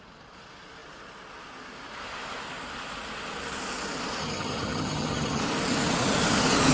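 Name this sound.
steam train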